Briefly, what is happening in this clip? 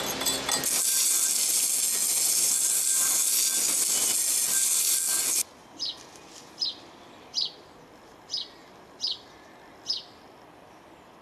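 Garden hose spray nozzle hissing as water jets moulding sand off freshly cast bronze pieces, in two loud spells, with rhythmic scraping and scratching between them as the burnt-on sand is worked off the castings.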